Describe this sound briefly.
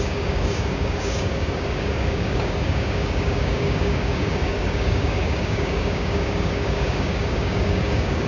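Steady drone of running plant-room machinery, with a constant hum under an even rumble.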